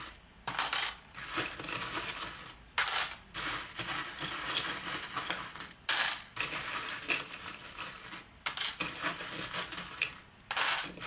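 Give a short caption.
A handful of small metal charms jingling and clinking again and again as a hand rummages through them in a wooden box and drops them onto a chalkboard, with short pauses between the bursts.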